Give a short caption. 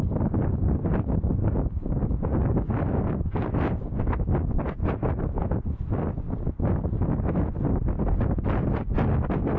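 Wind blowing across the phone's microphone: a continuous low rush that flutters and gusts throughout.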